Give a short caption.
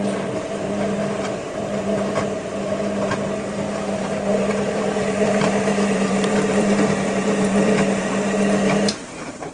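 Front-loading washing machine drum tumbling.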